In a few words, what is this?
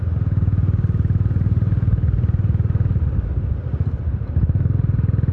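motorcycle engine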